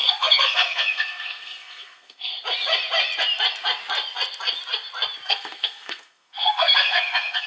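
Battery-powered plush laughing dog toy playing its recorded laugh through its small speaker, thin-sounding with no bass, in three long bursts broken by short pauses about 2.2 and 6.2 seconds in.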